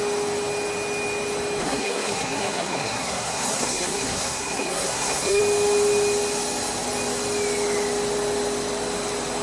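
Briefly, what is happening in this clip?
Five-layer cast stretch film line running at speed: a steady machine hum with several constant whines over a broad hiss.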